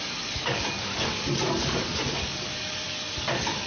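Continuous thermoforming oral-liquid tube filling and sealing machine running: a steady mechanical hiss with sharp clacks and knocks from its moving stations, repeating every couple of seconds as it cycles, with a louder cluster of knocks about one and a half seconds in.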